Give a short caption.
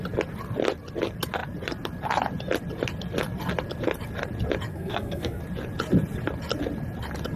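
Broken pieces of baked clay pot being bitten and chewed.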